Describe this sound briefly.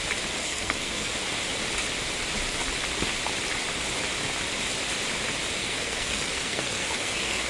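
Steady thunderstorm rain falling, a constant hiss with scattered drops ticking close by.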